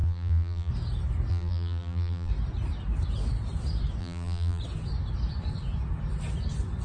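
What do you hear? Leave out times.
Small birds chirping in short, scattered calls over a steady low rumble.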